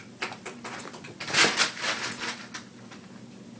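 Kittens scampering and batting small foil balls across carpet: a string of light clicks and scuffles, with a louder scratchy rustle about one and a half seconds in.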